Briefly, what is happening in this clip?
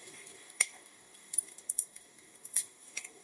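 Ceramic mugs clinking as they are picked up and set down.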